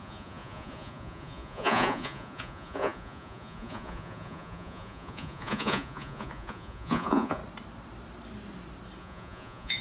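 Desk-handling sounds: a few soft knocks and clunks of objects on a desk about one and a half, five and a half and seven seconds in. Near the end comes a short, sharper clink as a mug is picked up from the desk.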